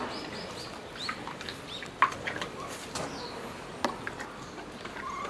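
Capybaras biting and crunching thin ice on a frozen water trough, giving sharp cracks, the loudest a little over one and a half seconds in and another about three and a half seconds in. A quick run of short high chirps comes near the start.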